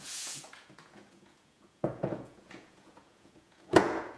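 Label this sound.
packing peanuts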